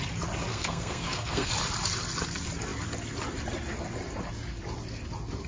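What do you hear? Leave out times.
Wet dogs moving about on grass, with water dripping and trickling off them, over a steady low hum.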